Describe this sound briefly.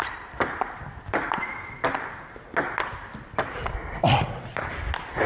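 Table tennis rally.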